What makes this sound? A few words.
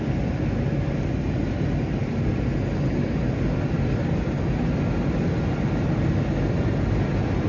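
construction machinery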